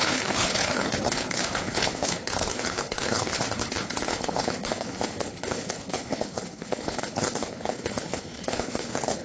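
Strings of firecrackers going off as a dense, rapid crackle of bangs. The crackle thins out into scattered separate bangs toward the end.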